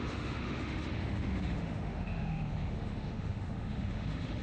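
Steady low outdoor rumble of background noise, with a few faint brief high chirps about one and a half seconds in.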